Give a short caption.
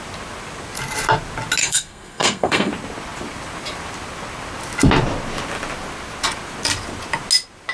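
Sharp wooden clicks and knocks, about a dozen spread irregularly, as the sticks and cord of a wooden bird-snare mock-up are handled.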